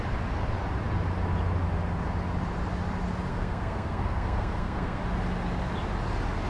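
Steady outdoor background rumble with a low, even hum, like distant traffic; no siren is sounding.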